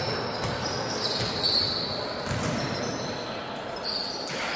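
Basketball bouncing on an indoor court amid the hall's background noise, with a few short high squeaks over it.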